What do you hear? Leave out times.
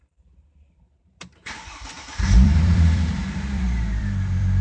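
Mercedes-Benz W211 E-Class engine starting, heard from inside the cabin, through an aftermarket Eisenmann-style exhaust with four 3-inch pipes. A few faint clicks come first.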